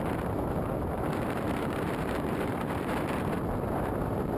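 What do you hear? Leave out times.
Steady, loud rush of wind buffeting the microphone of a camera on a small aircraft in low flight, with the aircraft's engine running under it.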